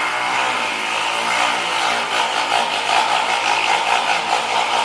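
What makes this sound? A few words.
motorcycle engine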